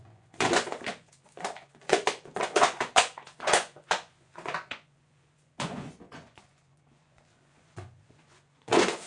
CRUSHING PLASTIC BOTTLES
Plastic bottles being crushed underfoot and placed in recyling bin
crackle, crunch, rustle